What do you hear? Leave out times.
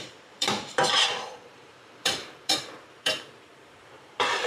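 A cooking utensil stirring beef, onion, garlic and peppers in a pot.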